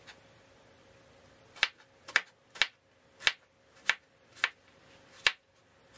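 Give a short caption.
A kitchen knife working on a tin of Spam.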